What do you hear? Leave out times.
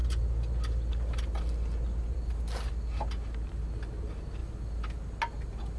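A steady low rumble with scattered sharp clicks and light taps of hand tools working on a stuck oil filter under a car.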